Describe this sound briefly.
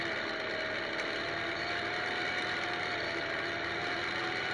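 Same Frutteto 80 tractor's diesel engine running steadily under load while it pulls a spring-tine cultivator through the soil.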